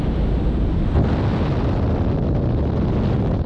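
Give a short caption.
Loud, steady rush of slipstream wind at the open door of a small high-wing jump plane in flight, with the aircraft's engine underneath and wind buffeting the microphone.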